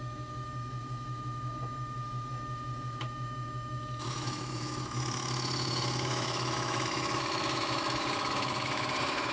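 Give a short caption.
Wood lathe running with a steady hum while a gouge cuts into a spinning oak blank.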